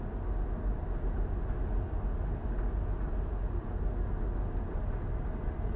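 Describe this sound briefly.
Steady low rumble of wind buffeting the microphone on a bulk carrier under way, without a clear engine tone.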